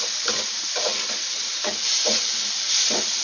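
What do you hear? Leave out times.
Snake gourd seeds, garlic, onion and green chillies sizzling in mustard oil in a wide metal pan, while a metal spatula scrapes through them in repeated strokes. The water the seeds gave off is being fried away on low heat.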